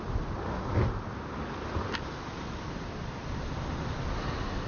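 Ocean swell surging and washing against the rock base of a sea cliff: a steady rush with a low rumble that swells a little in places. A single light click about two seconds in.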